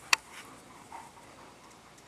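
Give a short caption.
Dogs panting during rough play on grass.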